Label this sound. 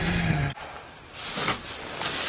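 train, rustling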